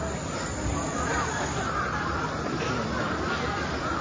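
Evening outdoor ambience: a steady high-pitched insect drone over faint distant voices and wavering calls.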